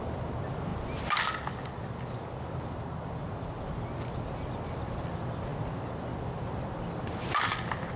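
Softball bat hitting a pitched ball twice, about six seconds apart. Each hit is a sharp crack followed by a brief ringing.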